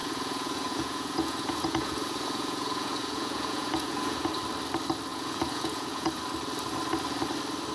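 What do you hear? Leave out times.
Royal Enfield Himalayan's single-cylinder engine running at a steady pace while riding a dirt road.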